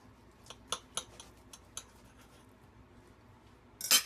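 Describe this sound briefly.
Steak knife and fork clinking and scraping against a ceramic plate while cutting through a cooked hamburger patty.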